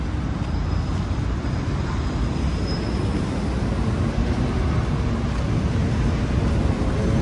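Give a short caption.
City street traffic noise.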